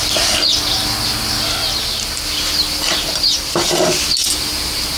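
Carving knife slicing grilled flank steak on a wooden cutting board, with one sharp knock on the board about two-thirds through. Birds chirp faintly in the background.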